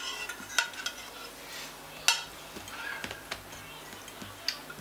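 Metal fork clinking and scraping against a ceramic plate while eating: about six separate sharp clinks, the loudest about two seconds in, with a little ring after it.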